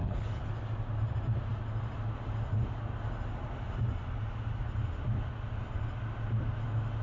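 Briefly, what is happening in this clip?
Dodge Scat Pack's 392 Hemi V8 cruising in eighth gear, a steady low engine drone mixed with road noise, heard inside the cabin.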